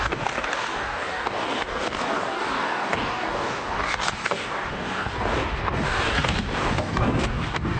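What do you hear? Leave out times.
Ice hockey skates scraping and carving on rink ice as a player skates, with many short sharp clicks of the stick blade on the puck.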